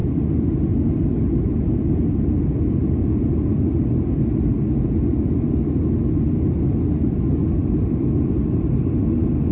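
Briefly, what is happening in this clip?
Steady cabin noise inside a Boeing 737-900 in flight: the CFM56-7B engines and the airflow past the fuselage make an even, unchanging drone, weighted to low pitches.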